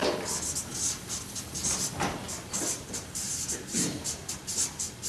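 Felt-tip marker writing on flip-chart paper: a quick, irregular run of short scratchy strokes as letters are drawn.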